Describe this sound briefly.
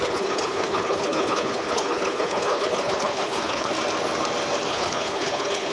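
O scale model freight train rolling past on three-rail track, its wheels clattering over the rails over a steady motor hum.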